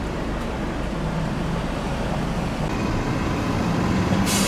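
Campus shuttle bus engine getting louder as the bus draws near, with a short air-brake hiss near the end.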